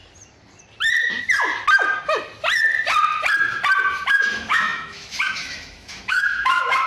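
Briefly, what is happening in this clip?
Kennel dogs: first a high, thin whine.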